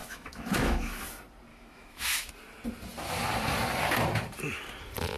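Knocking and scraping from the metal case of a server tower being handled: one hard thump about half a second in, then shorter knocks and a longer sliding scrape.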